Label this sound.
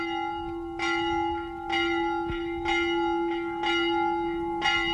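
church bell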